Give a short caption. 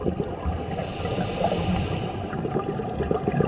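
Scuba divers' regulator exhalations heard underwater: long surges of bubbling rush.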